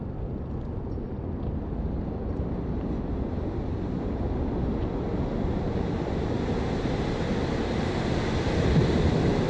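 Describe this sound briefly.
Ground firework fountain spraying, a steady hiss that builds louder as it burns.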